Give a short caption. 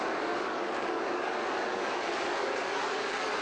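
A field of asphalt pro racing trucks' crate V8 engines running at speed around the oval: a steady, loud drone whose pitch rises and falls slowly as the trucks pass and lift and accelerate through the turns.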